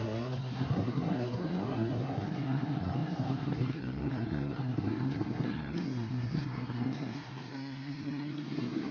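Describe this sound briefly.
Two-stroke dirt bike engines revving hard under load, their pitch rising and falling constantly.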